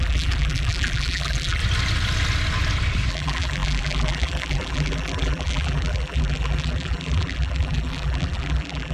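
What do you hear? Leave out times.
Soapy water poured in a steady stream from a plastic bucket into the filler neck of a bandsaw mill's metal tank, with a low rumble underneath.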